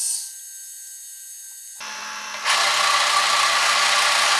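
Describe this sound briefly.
A milling machine drills small holes into a copper workpiece.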